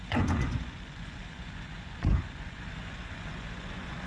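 Two vehicle doors slammed shut about two seconds apart, the first with a short rattle of clicks after it, over a low steady rumble.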